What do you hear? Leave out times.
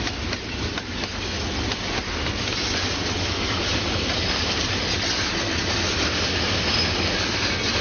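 Freight wagons of a long goods train rolling past close by: a steady low rumble with steel wheels clattering over the rail joints.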